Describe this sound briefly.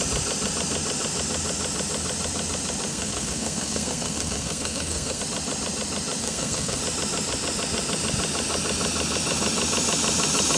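Maxitrak 1-inch-scale Burrell live-steam traction engine running: a loud steam hiss over fast, even exhaust beats.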